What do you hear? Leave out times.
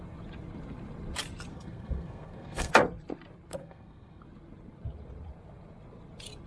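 Sharp clicks and knocks from a barramundi being lifted on a fish-lip grip and handled in a boat.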